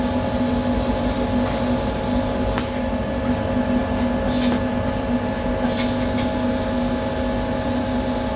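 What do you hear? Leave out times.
Powder-coating spray booth running: the extraction fan drawing air through the cartridge filters gives a steady hum with several held tones over an even hiss, while blue powder is sprayed onto hanging coil springs. A few faint clicks come and go.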